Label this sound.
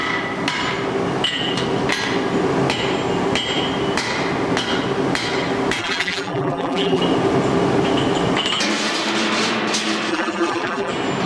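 forging hammer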